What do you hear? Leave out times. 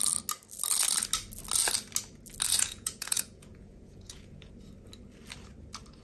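Small candy-coated chocolates rattling and clicking against a clear plastic tube in several quick bursts.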